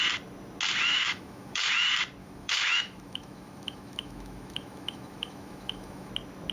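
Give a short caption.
A Siemens C65 mobile phone playing one of its stock ringtones.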